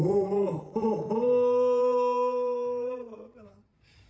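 A man's voice sings a short fanfare-like phrase, then holds one long steady note for about two seconds before it fades away.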